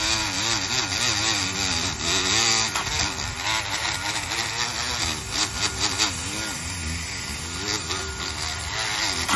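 Dremel rotary tool spinning a small wire brush wheel against an aluminium alloy wheel, stripping stubborn old paint. Its whine wavers up and down in pitch throughout.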